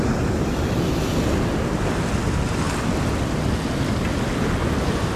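Ocean surf washing against the rock ledge with wind buffeting the microphone: a steady, even rush with no distinct events.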